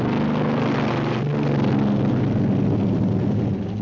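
Aircraft engines droning steadily, with several low pitches over a rushing noise; the pitches shift slightly about one and a half seconds in.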